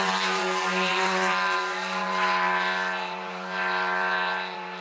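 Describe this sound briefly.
DLE-222 four-cylinder two-stroke gas engine and propeller of a 44% Yak 54 RC plane in flight. The pitch swings down and up several times with throttle changes and passes.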